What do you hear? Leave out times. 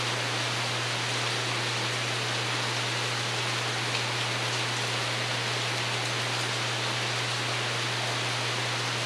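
Steady rain pattering on a porch roof, an even hiss of many drops with no single strikes standing out. A steady low hum runs underneath it.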